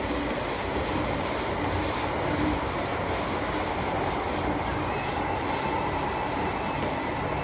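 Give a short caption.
Hong Kong MTR M-Train running through a tunnel, heard from inside the car: a steady, loud rumble of wheels and running gear with a run of light clicks from the track.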